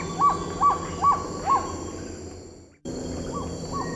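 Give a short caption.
Black-tailed trogon singing.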